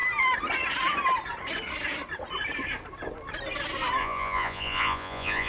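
A flock of birds calling, many short calls overlapping and rising and falling in pitch.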